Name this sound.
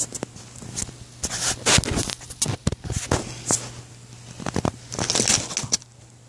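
handling noise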